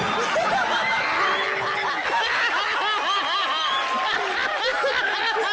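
A group of people laughing and chuckling together, many overlapping short laughs in a dense, loud mix.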